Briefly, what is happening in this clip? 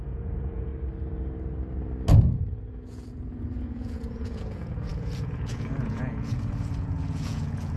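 A vehicle engine running steadily.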